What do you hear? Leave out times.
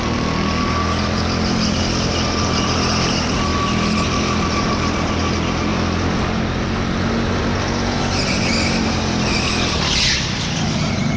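Go-kart engine heard onboard, running continuously at race pace, its pitch dipping and rising again several times through the lap.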